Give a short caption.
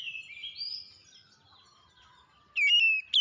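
Oriental magpie-robin singing.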